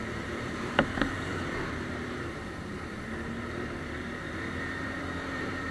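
ATV engine running steadily under way. About half a second in there are two sharp knocks, a quarter second apart.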